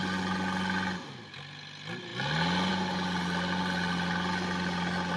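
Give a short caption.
JCB 3DX backhoe loader's diesel engine running steadily, its pitch stepping up and down several times as the machine works.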